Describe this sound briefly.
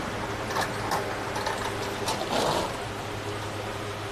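Light clicks and rustling as items are handled inside a wire bird cage, a few short knocks and a longer rustle, over a steady low hum.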